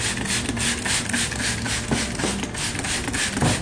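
Hand trigger spray bottle spraying leather cleaner onto a leather cushion in quick repeated hissing squirts, several a second.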